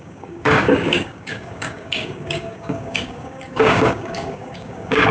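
Steel tumbler and plates knocking and clinking on a metal tray as they are set down and moved about: a run of uneven clicks and knocks, the loudest about half a second in, about three and a half seconds in and near the end.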